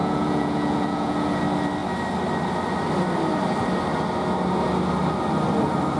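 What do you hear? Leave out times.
Coupled Class 158 and Class 159 diesel multiple units pulling out and passing close by. The engines run under power with a steady hum of tones over the rumble of wheels on rail, and there is a faint high whistle.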